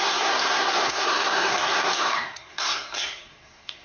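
Hole saw in a vertical milling machine cutting through sheet metal: a loud, steady grinding with a ringing tone, which stops about two seconds in. A few sharp metal clanks follow as the quill is raised.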